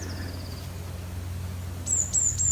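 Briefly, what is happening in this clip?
Small songbird calling.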